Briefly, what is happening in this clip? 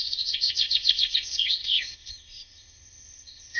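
Birdsong.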